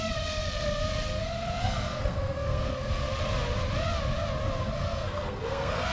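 DJI FPV drone's motors and propellers whining in flight, the pitch wavering up and down with the throttle and dipping sharply near the end, over a low rumble of wind and prop wash.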